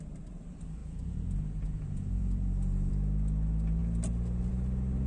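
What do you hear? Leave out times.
Car engine and road rumble heard from inside the cabin while driving.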